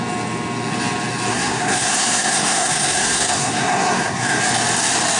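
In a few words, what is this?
hair clippers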